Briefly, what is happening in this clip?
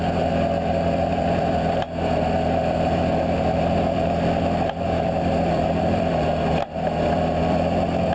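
Can-Am Outlander 650 XMR ATV's V-twin engine running loud and steady under way, holding a fairly even engine speed with only brief small dips.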